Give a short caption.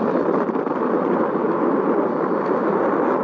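Aircraft engine noise.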